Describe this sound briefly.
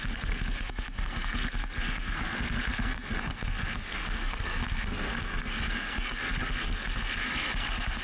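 Skeleton sled's steel runners scraping and rattling over bobsleigh-track ice at high speed, with wind buffeting the helmet-mounted microphone: a loud, continuous rumbling roar.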